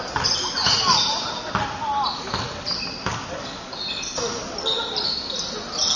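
Basketball game on a hardwood gym floor: a ball bouncing, sneakers squeaking in many short high chirps, and players calling out indistinctly, all echoing in the large gym.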